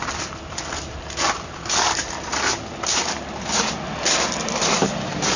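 Footsteps crunching on gravel, about two steps a second.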